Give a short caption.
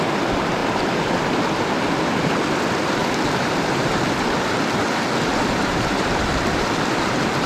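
Steady rush of a shallow river running over stones and riffles.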